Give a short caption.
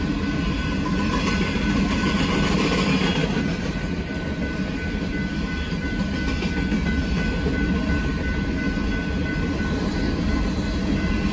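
Empty coal cars of a freight train rolling past with a steady clatter of wheels over the rail joints. A faint steady high tone runs underneath.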